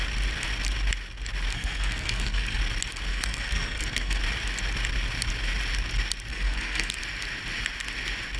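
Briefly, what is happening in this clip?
Fire crackling and hissing: a steady hiss scattered with many small sharp crackles over a low rumble.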